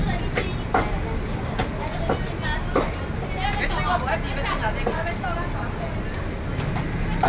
New Taipei City, Taiwan - Traditional markets
6 November 2012, ~11:00